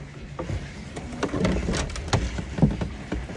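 Loose wiring being handled by hand: a few scattered small clicks and rattles as wires and crimped spade connectors are sorted through.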